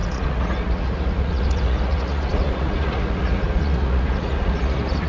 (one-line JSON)
{"title": "Delimara, Marsaxlokk, Malta - Delimara power station hum", "date": "2017-04-05 14:15:00", "description": "above Delimara power station, Delimara / Marsaxlokk, Malta. Hum of the gas power plant, distant Freeport sounds\n(SD702, DPA4060)", "latitude": "35.83", "longitude": "14.56", "altitude": "29", "timezone": "Europe/Malta"}